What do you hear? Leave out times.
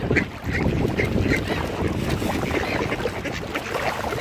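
Waterfowl calling in repeated runs of short, quick notes over a steady background hiss.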